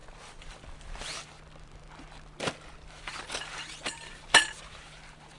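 A fabric stuff sack rustling as it is handled and pulled off its contents, with small clinks and two sharp knocks, the louder one about four and a half seconds in.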